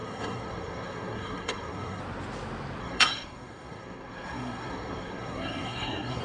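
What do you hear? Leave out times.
A durian being cut open and handled on a wooden table: a steady background hiss with a few sharp knocks.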